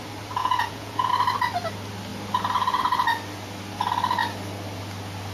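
Baby raccoons (kits) trilling: four short, rapidly pulsed calls, each well under a second long, over a steady low hum.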